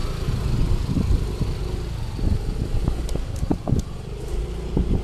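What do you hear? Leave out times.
Motor scooter riding slowly, its engine running under a dense low rumble of wind on the microphone, with irregular thumps throughout.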